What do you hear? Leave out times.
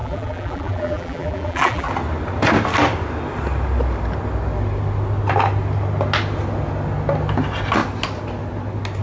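Bagged plastic LEGO bricks and their packaging being handled.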